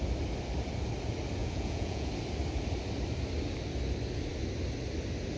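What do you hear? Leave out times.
Steady rush of muddy river water spilling over a low concrete weir, with a low wind rumble on the microphone.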